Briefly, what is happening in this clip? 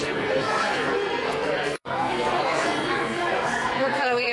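Voices chattering in a busy indoor hall.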